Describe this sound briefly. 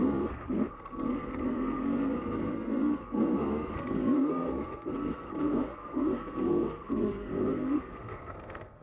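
Beta enduro motorcycle engine revving in short bursts, on and off the throttle, while climbing a rocky trail.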